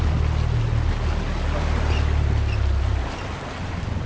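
Wind and water noise aboard a boat on open water, with a steady low rumble that falls away about three seconds in.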